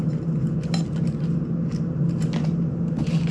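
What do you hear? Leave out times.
Small clicks, taps and rustles of hard plastic and carbon-fibre drone parts being handled and fitted together by hand, at irregular intervals, over a steady low hum.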